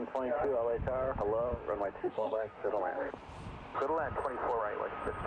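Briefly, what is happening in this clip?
Twin turbofan engines of an Embraer regional jet spooling up for its takeoff roll.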